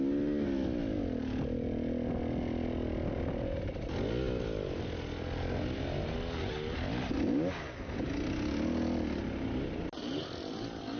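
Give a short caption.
Off-road dirt bike engines revving hard on a climb, the pitch rising and falling again and again, with abrupt changes a few times as the sound switches between bikes.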